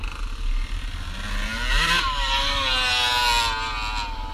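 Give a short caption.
Yamaha single-cylinder dirt bike engine running while riding, heard from on board with wind and clatter, its note rising and falling with the throttle.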